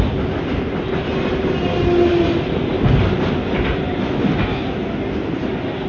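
New York City Subway R188 car running along the track, heard from inside the car: a steady rumble of wheels on rail, with a faint steady tone and occasional clacks over rail joints.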